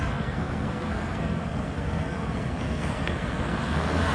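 Road traffic: car engines and tyres running steadily, with a car driving past close by near the end.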